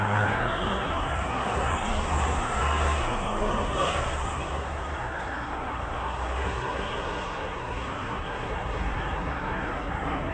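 Steady road traffic noise from a busy multi-lane road: a continuous rumble and tyre hiss of passing cars that swells and eases gently.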